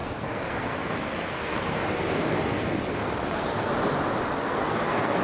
淺水灣, 三芝區, New Taipei City - Big Wave
Big Wave, Sound of the waves
Zoom H2n MS+H6 XY